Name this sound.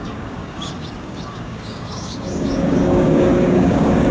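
birds, train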